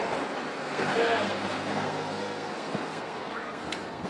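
Steady rushing noise of wind and handling on a handheld phone's microphone, with a faint voice briefly about a second in and a low hum through the middle.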